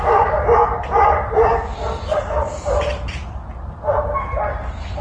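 Dog vocalising in a quick run of short, pitched yips and whines, several a second, breaking off briefly a little past halfway before starting again.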